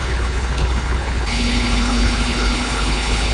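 Mercedes 500SEC's M117 V8 idling steadily, shortly after a service of its camshaft oiler kits and valve cover gaskets. A steady tone joins the engine noise about one and a half seconds in.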